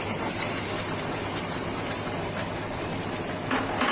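Wet ground spice paste frying gently in a little oil in a non-stick kadai, a faint steady sizzle. Two short knocks come close together about three and a half seconds in.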